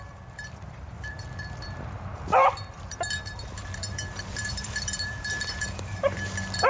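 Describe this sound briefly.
Beagle baying on a rabbit's scent trail: short, high, ringing barks. A few come singly.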